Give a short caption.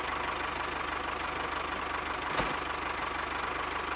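Motor running steadily.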